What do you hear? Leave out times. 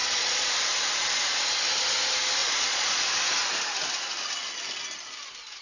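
Erbauer diamond core drill with an extension pole, running steadily with a high whine as it cuts through the last of a hard Accrington brick outer wall.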